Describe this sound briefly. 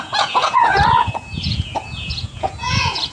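Aseel chickens clucking and calling.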